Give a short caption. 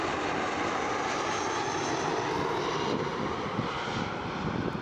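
CFM56 turbofan engines of a KLM Boeing 737 on final approach, passing low overhead.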